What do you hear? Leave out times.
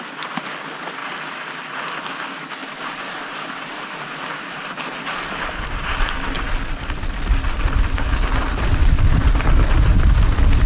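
Mountain bike rolling down a rocky dirt singletrack: tyres crunching over gravel and the bike rattling over stones.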